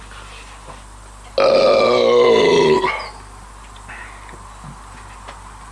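One long burp of about a second and a half, starting about one and a half seconds in, its pitch sinking slightly toward the end, after a swig of fizzy beer.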